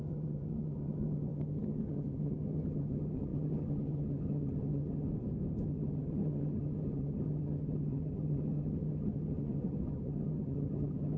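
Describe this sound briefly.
Airbus A320 jet engines heard in the cabin from a window seat beside the wing as the plane rolls along the runway.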